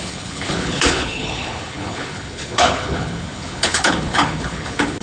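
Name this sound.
metal cookware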